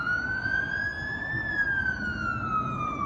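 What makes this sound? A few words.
siren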